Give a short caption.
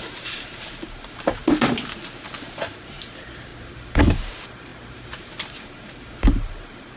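A pair of Air Jordan 8 sneakers being handled over their cardboard shoe box. Faint rustling of tissue paper comes first.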